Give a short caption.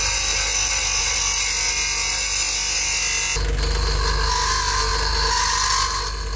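Clarke 8-inch bench grinder running, with a small rod held against its wheel to grind a D bit, giving a steady hiss over the motor hum.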